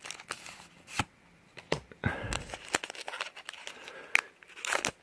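Foil wrapper of a Pokémon trading card booster pack crinkling and being torn open by hand: faint, scattered sharp crackles, one louder snap about a second in.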